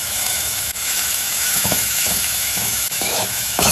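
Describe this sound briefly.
Chopped onions sizzling steadily in hot oil in a pan.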